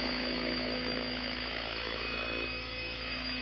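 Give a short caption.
Align T-Rex 600 radio-controlled helicopter running with its rotors spinning at speed.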